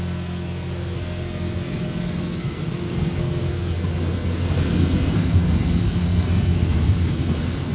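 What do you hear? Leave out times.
Magic Wand neXus touchless car wash heard from inside the car: a steady machine hum from the wash's pump.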